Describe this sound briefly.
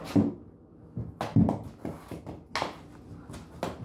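Hockey stick blade repeatedly striking a ball and clacking on a concrete floor while stickhandling: a quick, irregular string of sharp clicks and knocks.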